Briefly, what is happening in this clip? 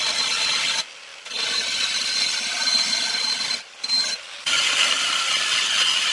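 Handheld angle grinder with a diamond blade cutting ceramic tile.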